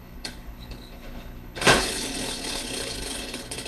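Plastic spinner wheel on a Bean Boozled jelly bean tin, flicked and spinning. A sharp start about two seconds in, then a fast run of ratcheting clicks for about two seconds until the wheel stops near the end.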